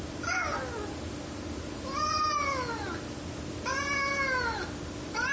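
Tabby cat meowing four times: a short call about half a second in, then three longer meows, each rising then falling in pitch, about every second and a half.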